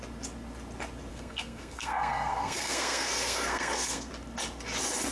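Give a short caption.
Close-miked eating: wet chewing and crunching of shredded cabbage salad with many short mouth clicks.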